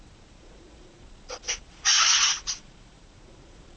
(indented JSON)
{
  "title": "Poznan, Mateckiego street - speaker phone phone speaker into mic",
  "date": "2018-05-07 15:06:00",
  "description": "it's a recording of a phone call. My friend had to put away his phone but he didn't disconnect the call so I turned on the loud speaker on my phone and placed the recorder next to it. You can hear distorted conversations and noises form the reception desk at the Grand Theater in Poznan. There is speaker installed in the reception room and a microphone on the other side of a glass window. It's used to talk to the receptionist and it picks up all the sounds from the staircase, back entrance. You can hear sounds from this speaker as well. You will also notice the whole recording is choppy due to nosie gate effect commonly used by cell phone operators in order to remove background noise from the person who isn't talking. (sony d50)",
  "latitude": "52.46",
  "longitude": "16.90",
  "altitude": "99",
  "timezone": "Europe/Warsaw"
}